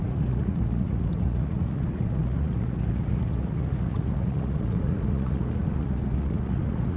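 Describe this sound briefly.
Boat's outboard motor running slowly with a steady low rumble, with some wind on the microphone.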